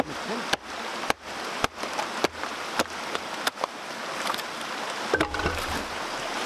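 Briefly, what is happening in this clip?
A small rocky stream running steadily.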